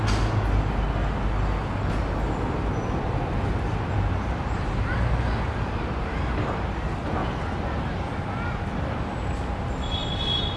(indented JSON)
{
  "title": "new mic in Union Square Park, New York",
  "date": "2003-11-11 11:11:00",
  "description": "field recording from 2003 using a mini disc recorder and my (then new) audio-technica stereo mic",
  "latitude": "40.74",
  "longitude": "-73.99",
  "altitude": "25",
  "timezone": "America/New_York"
}